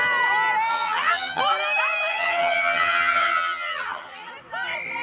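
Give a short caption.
Several high-pitched voices shouting and calling over one another.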